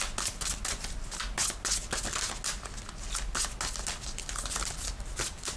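An oversized oracle card deck being shuffled by hand: an irregular run of crisp card clicks and slides, several a second.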